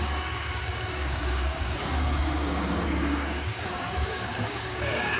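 Milwaukee cordless polisher running steadily with a lamb's wool pad on a stainless steel fuel tank, a continuous whirring hiss that dies away near the end. The lamb's wool pad has torn away from the tool, which the owner puts down to it having sat unused for two or three years.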